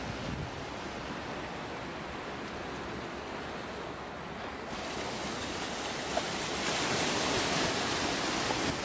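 Small sea waves breaking and washing onto a sandy beach, a steady rushing that grows louder about halfway through.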